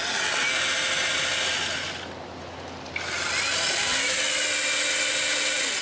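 Imoum 6-inch battery mini chainsaw with a 21 V brushless motor whining as it runs, started twice: a run of about two and a half seconds, a brief stop, then a second run of about three seconds that cuts off near the end.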